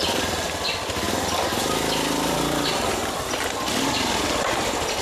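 A vehicle engine humming steadily, swelling for about a second two seconds in and then fading, with a few sharp clicks or taps, the loudest a little before the end.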